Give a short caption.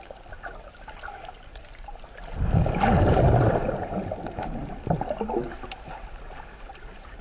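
Water moving around a microphone held underwater: a steady muffled wash.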